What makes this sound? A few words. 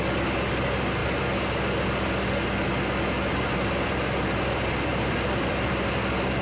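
combine harvester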